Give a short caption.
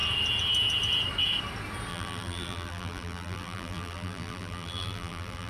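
Auto-rickshaw running in city traffic, its engine a steady low hum under road noise.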